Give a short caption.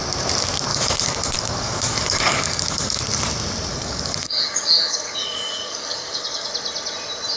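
Outdoor nature ambience.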